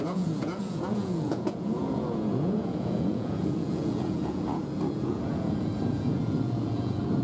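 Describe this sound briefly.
Many motorcycles riding past in a slow column, their engines revving up and down and overlapping one another.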